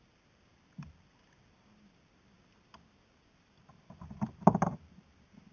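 A quick cluster of knocks and slaps about three and a half to four and a half seconds in as a freshly caught wrasse is swung aboard against the kayak. Before it there is a single sharp click about half a second in.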